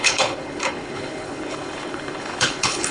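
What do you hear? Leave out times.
Sharp metallic clicks and clinks of a wrench working the front axle cap nuts on a 1973 Honda CB750's fork leg as they are drawn up to torque.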